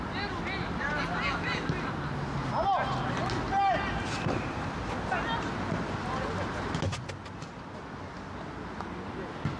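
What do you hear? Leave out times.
Shouting voices of players and coaches across a football pitch, with several sharp knocks scattered through.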